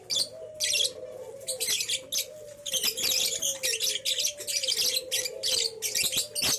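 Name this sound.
lovebird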